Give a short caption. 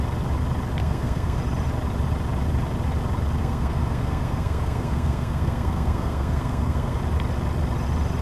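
Scania K124 bus's 12-litre straight-six diesel idling steadily while the bus stands still, heard from inside the passenger cabin.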